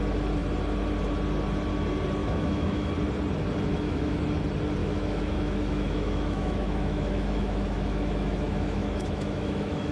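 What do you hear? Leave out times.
Steady, loud mechanical drone of kitchen machinery, a constant hum with a few held tones and no breaks.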